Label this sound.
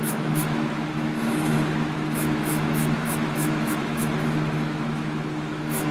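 scrubbing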